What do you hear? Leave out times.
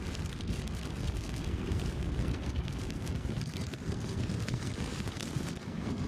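Hurricane wind buffeting the microphone in a loud, steady low rumble, with rain hitting the camera.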